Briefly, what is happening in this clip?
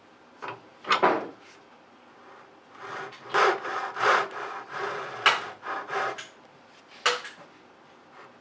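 Japanese pull saw cutting a small wooden block by hand: short rasping strokes in several separate runs with pauses between them.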